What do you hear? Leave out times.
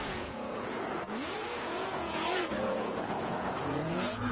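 Drift cars at full throttle, among them a Ford Mustang with a boosted 5.0 Aluminator V8. The engines rev up and down again and again over tyres squealing and sliding. The sound changes abruptly a couple of times.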